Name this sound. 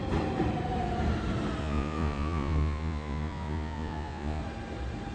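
subway train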